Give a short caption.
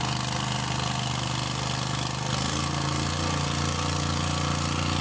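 Monster lawn mower's engine running steadily through its big open exhaust pipe as it drives through pond water on paddle tires, with water splashing.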